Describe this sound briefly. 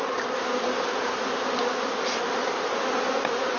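Honeybees buzzing steadily around an open hive.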